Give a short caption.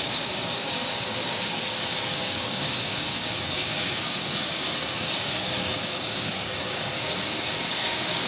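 Turboprop engines of a Canadair water bomber running close by.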